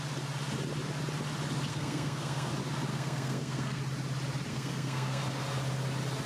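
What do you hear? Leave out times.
WDP4D diesel locomotive's EMD two-stroke engine running under power with a steady low drone as it approaches, over a hiss of wind and rain.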